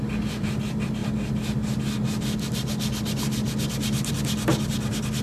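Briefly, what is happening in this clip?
Crayon rubbing on paper in rapid back-and-forth colouring strokes, a fine steady scratching, over a faint low hum.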